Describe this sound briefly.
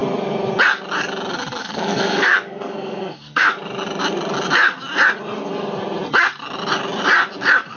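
Chihuahua howling with its muzzle raised: long, wavering, drawn-out notes broken by frequent short, sharp yips.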